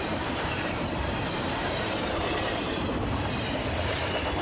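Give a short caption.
Norfolk Southern freight locomotive's multi-note air horn: a blast that fades out, a shorter blast.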